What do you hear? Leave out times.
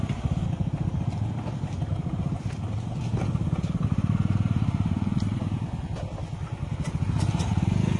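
Motorcycle engine running at low speed over a rough dirt trail, its drone rising and falling with the throttle.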